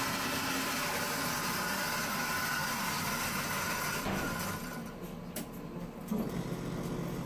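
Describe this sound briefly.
Cafection Innovation Total 1 bean-to-cup coffee machine starting a drink. Its motor runs with a steady whirring grind that starts just after the selection and grows louder a moment later.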